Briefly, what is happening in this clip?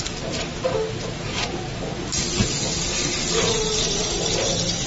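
Small clicks of fingers handling a plastic fidget spinner.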